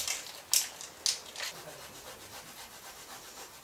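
A block of freezer-chilled marzipan being grated by hand: a few sharp rasping strokes in the first second and a half, then fainter, even scraping.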